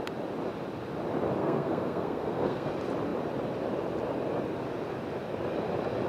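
Boeing 737-500's CFM56-3 jet engines at taxi power as the airliner rolls along the taxiway: a steady rushing engine noise with no clear whine. The noise turns choppy and dips near the end.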